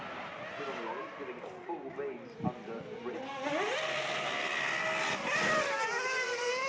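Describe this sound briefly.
Formula 1 car's engine at high revs.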